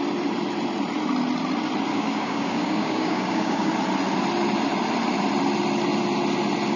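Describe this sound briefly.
JCB backhoe loader's diesel engine running steadily at an even pitch while it pulls on a cable to free a crane stuck in the mud.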